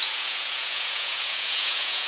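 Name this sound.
frying food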